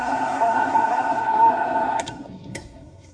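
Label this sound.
power tool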